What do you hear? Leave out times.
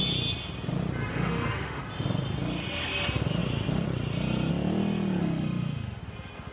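Suzuki GSX-R sport motorcycle engine revving up and down again and again as the bike moves off.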